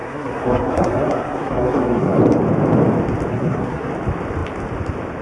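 Steady rain falling, with fine drop ticks, and a long roll of thunder that builds from about half a second in and fades slowly.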